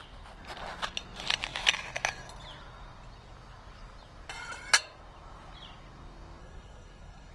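Kitchen knife cutting through a pepper on a ceramic plate: a run of clicks and scrapes as the blade meets the plate, then a short scrape ending in a sharp click about four and a half seconds in.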